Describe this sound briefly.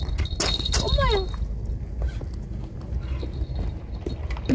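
Low wind rumble on the microphone with scattered clicks and clinks of handled fishing tackle, as a tangled line snagged on a rock is worked from the rod.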